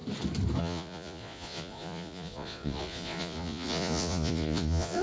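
Domestic pigeons cooing, low and repeated, with a few scattered clicks, and a short rising call just before the end.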